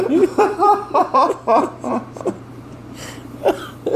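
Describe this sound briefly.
Two men laughing hard in rapid runs of short ha-ha bursts.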